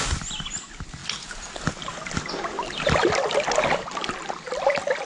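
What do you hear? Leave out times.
Creek current trickling and flowing.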